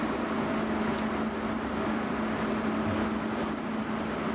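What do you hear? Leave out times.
ČD class 471 CityElefant double-deck electric multiple unit pulling away from a platform: a steady electrical hum.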